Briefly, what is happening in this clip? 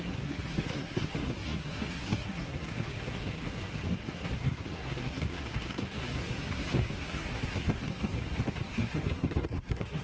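Piper J-3 Cub's engine and propeller running steadily, mixed with heavy wind rush in the cockpit as it descends over a grass strip. Later the sound turns rougher, with uneven thumps as the wheels touch down and roll over the grass.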